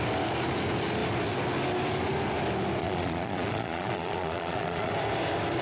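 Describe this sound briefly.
A pack of sprint cars' V8 engines racing on a dirt oval. Several engines overlap, each rising and falling in pitch as the cars go around the track.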